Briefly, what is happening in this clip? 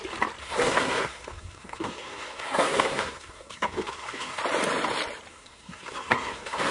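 Water being bailed by hand with a plastic basin.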